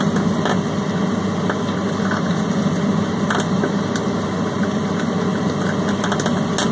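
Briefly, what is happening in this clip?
Compost and a plastic tub being handled: scattered small clicks and rustles.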